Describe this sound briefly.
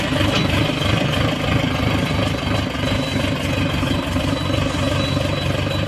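Diesel engines of a Sonalika DI 60 4WD tractor and a Terex backhoe loader running together at close range.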